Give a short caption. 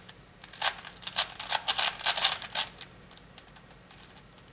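ShenShou 5x5 speedcube being turned fast by hand.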